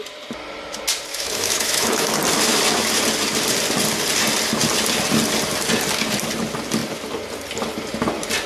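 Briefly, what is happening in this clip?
Twin-shaft shredder's steel cutter blades chewing through paper drinking straws over the steady hum of the running machine.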